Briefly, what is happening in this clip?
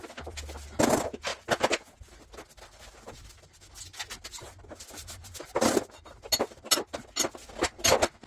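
Work on a vinyl plank floor: irregular knocks and taps of planks and tools being handled and set down.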